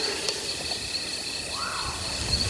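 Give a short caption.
Insects chirping in a steady, high, rapidly pulsing trill over faint outdoor ambience, with a few light clicks.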